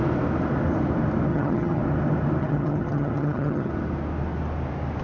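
Steady engine and air noise inside an airliner's passenger cabin in flight: a low hum under an even rushing noise.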